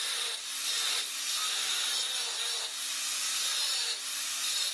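Angle grinder with a 1/8-inch grinding wheel grinding a tack weld on 6-inch schedule 40 steel pipe, feathering the tack's edges so the root pass will tie in. A steady, high grinding with a constant motor hum underneath, dipping briefly a few times.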